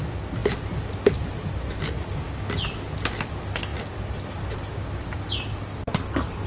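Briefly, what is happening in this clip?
Onions being chopped with a blade.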